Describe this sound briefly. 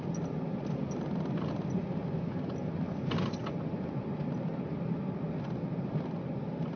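A car driving slowly on a dirt road, heard from inside the cabin: a steady low rumble of engine and tyres.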